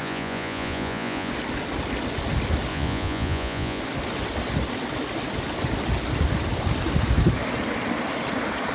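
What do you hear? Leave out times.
Mountain stream rushing over rocks in a small cascade into a pool: a steady rush of water, with a few low rumbles coming and going.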